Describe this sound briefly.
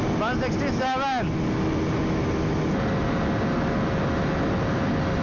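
Wind rush and a KTM RC390's 373 cc single-cylinder engine held at a steady high speed near its top end.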